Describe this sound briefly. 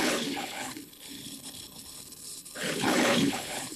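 Lion roaring from the MGM studio logo: a long roar, a quieter rumbling stretch.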